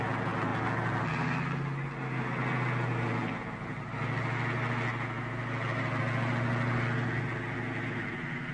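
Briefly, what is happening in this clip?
Tank engine running with a steady, heavy drone.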